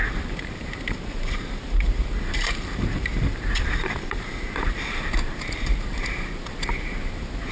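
A climber's breathing with scattered sharp clicks and scrapes of an ice axe and gear against granite and snow, over a low wind rumble on the microphone.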